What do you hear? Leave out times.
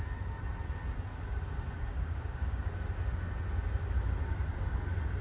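Amtrak Amfleet I passenger coach running at speed, heard from inside: a steady low rumble of wheels on the rails.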